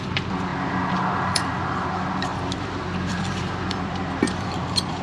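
Scattered sharp metal clicks and clinks as brake pad retaining clips are pried off and fitted onto a caliper bracket, over a steady background hum.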